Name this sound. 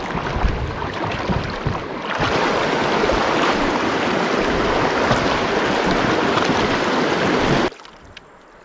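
river water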